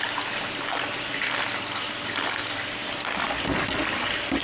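Water running and trickling over the RP-4 shaker table's wet concentrate and into its trough and catch basin, with a couple of low thumps near the end.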